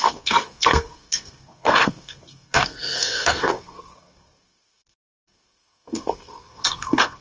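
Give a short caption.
A man chewing mouthfuls of rice and noodles in soup eaten from a spoon, in bursts of wet clicks and smacks with short silent pauses between bites.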